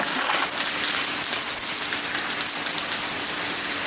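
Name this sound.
pouring water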